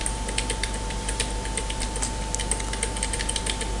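Computer keyboard keys tapped in quick, irregular succession as Shift and the arrow keys nudge a pasted shape along, giving faint clicking. A faint steady hum runs underneath.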